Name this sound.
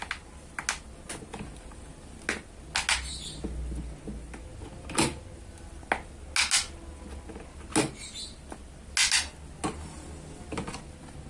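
toy kitchen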